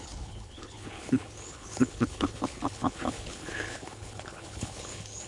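African wild dogs giving a quick run of about eight short, faint woofing calls about one and a half seconds in. Thin high chirps repeat faintly throughout.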